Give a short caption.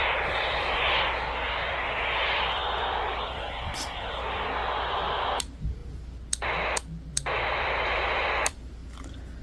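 Handheld walkie-talkie hissing radio static through its small speaker, used as white noise.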